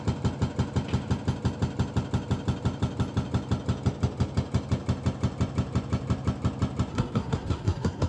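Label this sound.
hydraulic breaker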